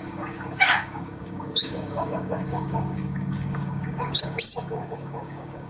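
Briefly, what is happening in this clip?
Sunbird ('kolibri wulung') giving short, sharp, high-pitched chip calls.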